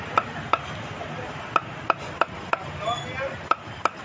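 Blade chopping food on a cutting board: sharp, regular strokes about three a second, with a short pause about a second in.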